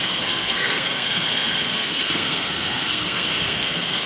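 Children's electric ride-on motorcycle running: a steady high whine and hiss from its small motor and gearbox as its plastic wheels roll over the tiled floor, with a couple of faint clicks in the last second or so.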